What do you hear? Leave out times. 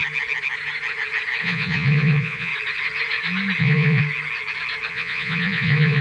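A dense chorus of frogs calling without pause. Under it.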